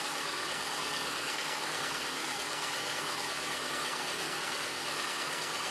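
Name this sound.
diesel engine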